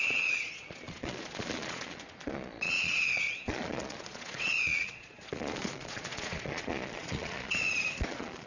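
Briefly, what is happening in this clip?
New Year's Eve street fireworks: rockets and firecrackers going off one after another, with sharp bangs and crackling throughout.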